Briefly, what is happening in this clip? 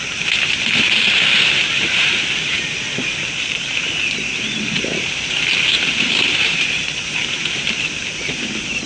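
Outdoor bush ambience.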